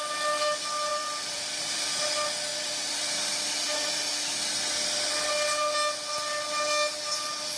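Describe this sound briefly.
CNC router spindle running with a steady high-pitched hiss as its bit carves a relief pattern into a wooden panel.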